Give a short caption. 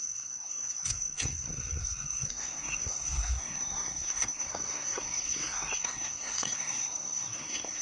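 Steady high-pitched trill of night crickets, with rustling among dragonfruit cactus stems and shuffling footsteps.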